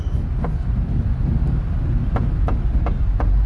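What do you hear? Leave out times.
A cleaver chopping roast meat on a cutting board.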